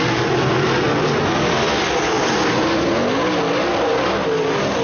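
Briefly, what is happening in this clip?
Several dirt late model race cars' V8 engines running practice laps together, their overlapping engine notes rising and falling in pitch as the cars lap the oval, at a steady overall loudness.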